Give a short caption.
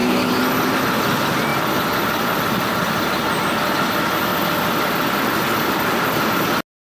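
Steady road traffic at a street crossing.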